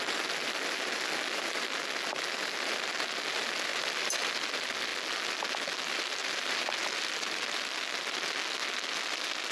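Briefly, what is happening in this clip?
Steady rain falling.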